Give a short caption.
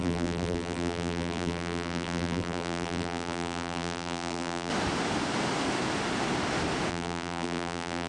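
Ocean surf breaking and washing up a sandy beach, a continuous rushing wash, with wind buffeting the microphone as a low rumble underneath.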